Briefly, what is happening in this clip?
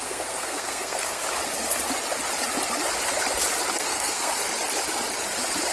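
Shallow river water running over stones and gravel: a steady rushing trickle.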